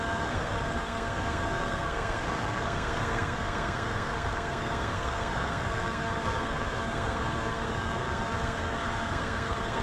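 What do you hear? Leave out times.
Electric motor and propeller of a 900 mm Popwing foam flying wing running at steady throttle, heard through the onboard camera. It makes a steady whine whose pitch sinks very slightly, over a constant rush of wind.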